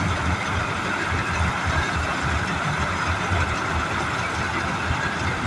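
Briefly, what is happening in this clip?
John Deere 5075 tractor-mounted combine harvester working through standing grain: its diesel engine runs steadily under load together with the harvesting machinery, at a constant level throughout.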